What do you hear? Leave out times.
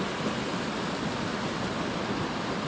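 Steady rush of a small mountain stream tumbling over little cascades.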